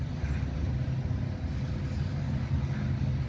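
Loaded coal hopper cars rolling past on steel wheels, over the steady low drone of diesel locomotives working hard under load.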